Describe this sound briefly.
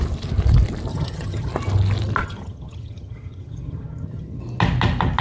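Metal ladle stirring a simmering green bean and potato curry in a clay pot, a wet sloshing and scraping.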